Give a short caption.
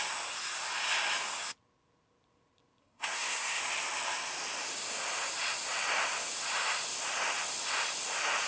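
AK Basic Line 0.3 mm airbrush hissing as it sprays paint in three bursts.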